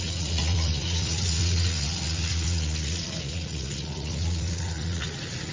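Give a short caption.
Flour-coated Indian mackerel shallow-frying in hot oil in a pan: a steady sizzle.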